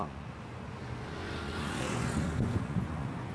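Traffic passing on the street: a motor vehicle's engine hum swells, is loudest about two and a half seconds in, then eases off.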